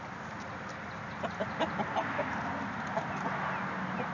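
Hens clucking, with a cluster of short sharp notes between about one and a half and two and a half seconds in.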